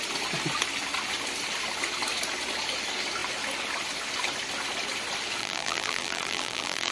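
Steady trickling and light splashing of water around a hand-held shrimp net being worked in the water.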